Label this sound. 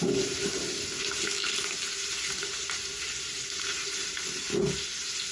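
spoon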